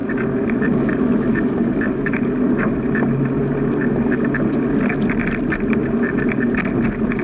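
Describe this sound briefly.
Steady riding noise from a bicycle on a paved cycling path: tyres rolling and a constant hum, with frequent small ticks and knocks from bumps in the surface.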